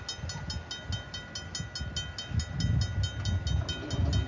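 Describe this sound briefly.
Level-crossing bell ringing rapidly while the rumble of an approaching VIA Rail F40PH diesel locomotive grows louder.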